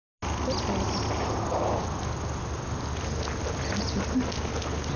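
Insects chirring in a steady, high-pitched buzz that cuts in after half a second of silence, with a few faint ticks.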